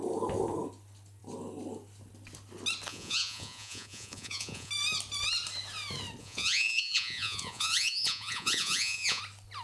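Squeaky rubber bone toy being chewed by a small white terrier, squeaking over and over in quick series, each squeak sliding up and down in pitch. Two short low noises come near the start, before the squeaking gets going.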